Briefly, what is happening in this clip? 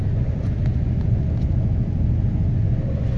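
Mercedes-Benz Actros 2542 truck's diesel engine idling, a steady low hum.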